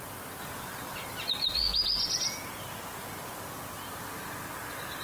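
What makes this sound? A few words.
songbird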